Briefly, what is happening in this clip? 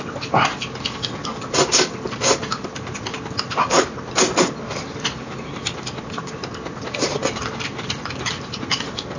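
Eating sounds at a table: noodles being slurped and chewed, with chopsticks clicking against plates and bowls in scattered short sounds.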